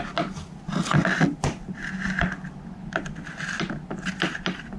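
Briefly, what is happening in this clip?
Small Victorian and Edwardian glass inkwells being lifted and set back down on a windowsill: irregular light clicks and taps of glass on the sill and against neighbouring bottles, with a brief soft scrape or two.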